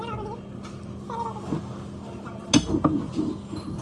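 Two short, high, wavering wordless vocal sounds in the first two seconds, then a sharp clink about three seconds in, louder than anything else.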